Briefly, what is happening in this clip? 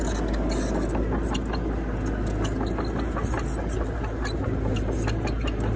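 Diesel engine of heavy earthmoving machinery running steadily under a light clatter.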